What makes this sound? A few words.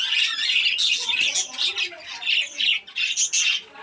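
bird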